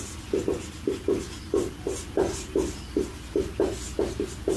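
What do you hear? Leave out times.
Marker pen writing on a whiteboard.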